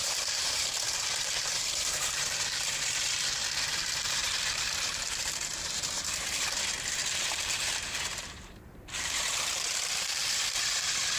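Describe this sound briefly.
Toy remote-control rock crawler driving over asphalt: its small electric motor and plastic gears whirring with a rattle, and its rubber tyres hissing on the rough surface.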